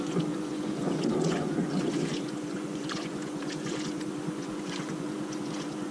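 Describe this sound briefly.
Kayak sitting on still water: faint water and wind noise around the hull over a steady low hum.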